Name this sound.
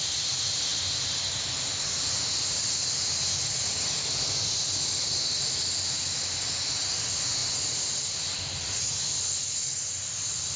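spray gun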